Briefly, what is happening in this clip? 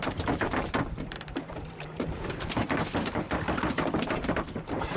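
A rapid, irregular clatter of knocks and taps as gear is handled at the gunwale of a fishing boat while a fish is brought alongside and gaffed.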